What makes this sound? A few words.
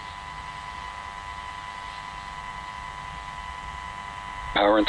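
rocket engine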